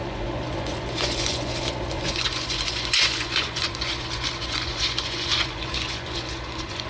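Small cardboard box of a powder highlighter being handled: light rustling and scattered taps, with one sharp click about three seconds in.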